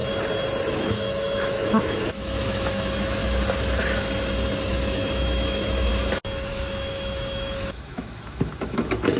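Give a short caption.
Electric pet grooming vacuum running through its hose and brush head, with a steady motor whine.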